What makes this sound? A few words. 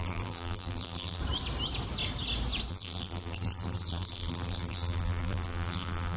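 indigo bunting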